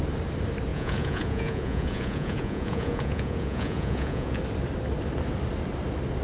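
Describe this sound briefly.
Strong typhoon wind buffeting the microphone: a steady, loud low rumble, with a few faint clicks scattered through it.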